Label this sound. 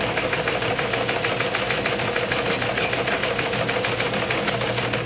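machine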